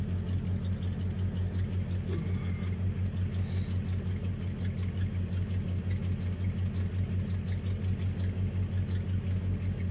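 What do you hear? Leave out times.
Vehicle engine idling steadily while warming up after a cold winter start, heard from inside the cab with an even, unchanging low hum.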